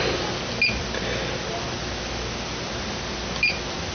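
Fluke 1587 FC insulation multimeter giving two short, high beeps about three seconds apart as its RANGE button is pressed to step the ohms range.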